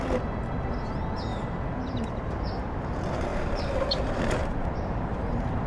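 Outdoor street ambience: a steady rumble of traffic with short bird chirps now and then, and one sharp click about four seconds in.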